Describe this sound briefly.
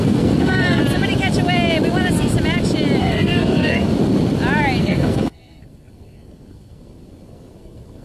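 Engine and pusher propeller of a weight-shift microlight trike running steadily in cruise flight, loud and constant.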